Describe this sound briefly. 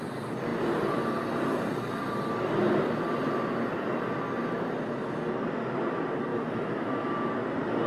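JCB 536-70 Super Agri telehandler's diesel engine running, revving up in swells as it lifts and moves straw bales.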